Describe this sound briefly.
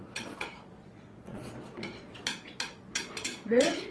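Chopsticks clicking and tapping against a bowl while noodles are eaten: many short, irregular clicks.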